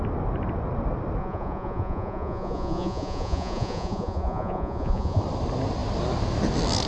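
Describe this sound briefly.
Wind rumbling on the microphone over ocean surf.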